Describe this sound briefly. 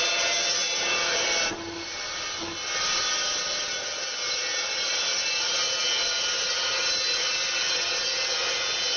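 Evolution EVOSAW380 15-inch dry-cut metal chop saw, with its 1800-watt geared motor and steel-cutting blade, spinning up and cutting through 2-inch-square, quarter-inch-wall steel tubing in one long, steady cut.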